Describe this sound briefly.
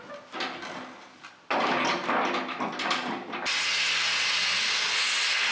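Knocks and clattering of metal parts being handled.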